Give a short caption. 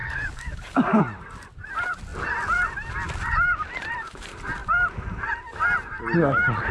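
A dense chorus of snow goose calls: short, high yelping notes overlapping without a break.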